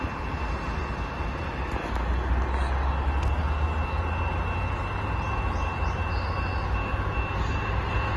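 Low, steady rumble of a distant freight train approaching behind its CP ES44AC and AC4400CWM diesel locomotives, growing slightly louder about two seconds in. A thin steady high-pitched tone runs under it, and a few faint short chirps come near the middle.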